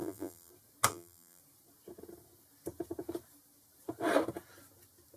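Small metallic clicks and taps from a steel locating pin and parts being fitted into a cast-iron four-jaw lathe chuck, with a sharp click about a second in and a quick run of ticks near the middle. A short scraping rub about four seconds in as the chuck body is moved on the bench.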